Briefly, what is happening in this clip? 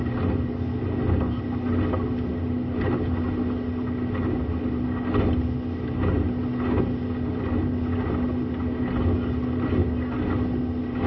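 Outboard motor running steadily at speed, a constant drone, with water rushing past the hull and frequent irregular knocks as the hull hits the chop.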